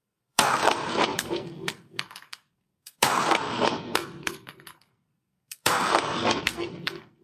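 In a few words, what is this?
pistol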